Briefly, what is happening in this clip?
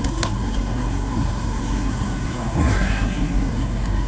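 A steady mechanical hum, even in level, with a few faint sharp clicks of hands working the plug connector off the EGR valve.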